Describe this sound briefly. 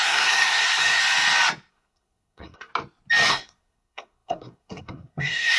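Milwaukee cordless screwdriver driving an electrical outlet's mounting screws into its wall box.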